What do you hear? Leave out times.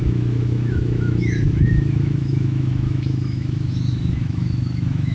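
Birds chirping in short scattered calls over a steady low engine drone, with a few soft knocks and one sharp click.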